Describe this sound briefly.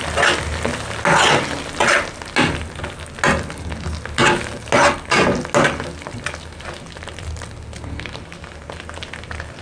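A spoon stirring tomatoes and onions frying in a metal pot. It makes sharp scrapes and knocks against the pan in runs.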